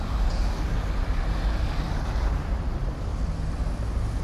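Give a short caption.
Road traffic passing on a busy city bridge: a steady rumble of cars and other motor vehicles.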